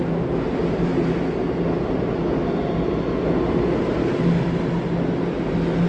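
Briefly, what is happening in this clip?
Subway train moving along an underground station platform: the steady noise of the cars on the rails over a constant low hum.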